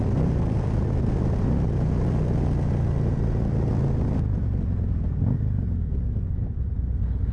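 Harley-Davidson Road Glide's stock Milwaukee-Eight 117 V-twin running through Khrome Werks slip-on exhausts as the bike slows from highway speed, with wind rushing over the microphone. The wind noise eases about halfway through as the speed drops.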